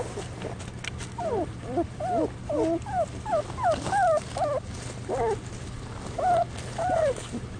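Young beagle puppies whimpering and squeaking in short, high cries that bend up and down, several overlapping. The cries come thick and fast through the middle and thin out near the end.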